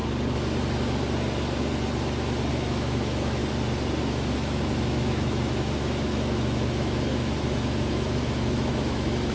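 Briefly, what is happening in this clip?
A steady low hum under an even hiss, with no distinct events.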